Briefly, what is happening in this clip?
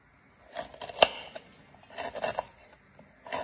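Chef's knife slicing fresh ginger root on a wooden cutting board: about six separate strokes, each a short cut through the root ending in a tap of the blade on the board.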